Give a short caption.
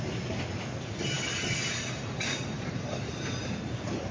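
Loaded freight wagons of a log train rolling past on curving track, with a steady rumble and rattle of wheels on rail.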